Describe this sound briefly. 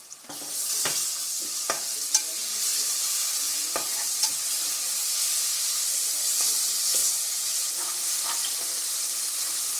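Ginger-garlic paste hitting hot mustard oil and frying onions in a metal pot.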